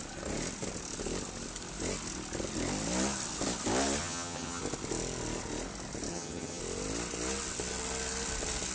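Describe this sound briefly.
Trials motorcycle engine revving in repeated short rises and falls as it works over rough ground.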